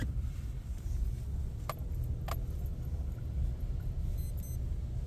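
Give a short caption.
Steady low rumble of road and engine noise inside a moving vehicle's cabin.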